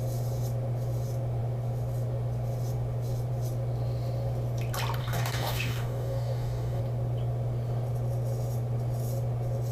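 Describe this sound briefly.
Custom 7/8 inch near-wedge straight razor scraping through lathered stubble on a shaved scalp: a run of faint, short, hissing strokes.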